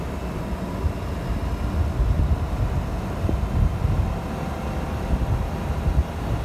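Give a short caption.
Car driving slowly, heard from inside the cabin: a steady low rumble of engine and road noise.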